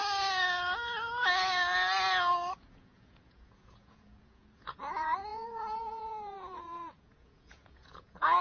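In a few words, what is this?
cat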